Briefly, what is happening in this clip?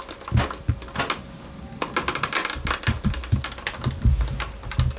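Irregular sharp clicks and creaks, with a few dull knocks, from a stainless steel seviyan (falooda noodle) press resting on wooden planks as it is slowly weighted down to squeeze hot starch dough through into iced water.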